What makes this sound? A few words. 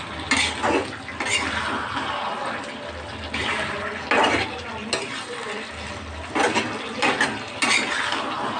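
spatula stirring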